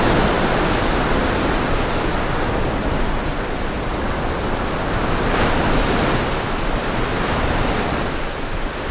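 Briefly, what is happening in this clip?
Ocean surf.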